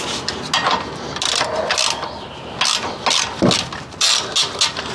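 Hand ratchet wrench clicking in short, uneven bursts as it backs out a 13 mm bolt holding the wheel speed sensor harness.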